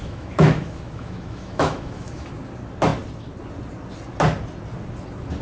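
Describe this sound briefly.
Large knife chopping crosswise into a big Spanish mackerel on a plastic cutting board.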